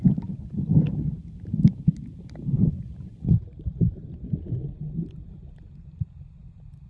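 Muffled underwater sound of water moving around a submerged camera: a low, uneven rumble with irregular knocks, growing quieter in the second half.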